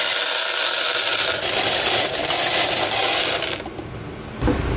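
Whole coffee beans poured from a metal cup into the plastic bean hopper of a Miele CM6310 coffee machine. It makes a dense rattling cascade lasting about four seconds, followed by a couple of light knocks near the end.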